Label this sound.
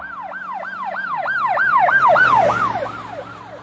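police siren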